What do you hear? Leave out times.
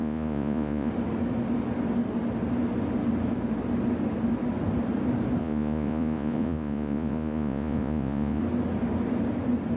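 JR Kyushu 883-series electric train standing at the platform, its on-board equipment giving a steady hum with a constant low drone and an even hiss.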